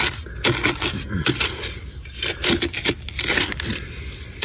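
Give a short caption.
Steel blade of a 4PATRIOTS Ready Shovel, a small high-carbon-steel survival shovel, digging into sandy soil.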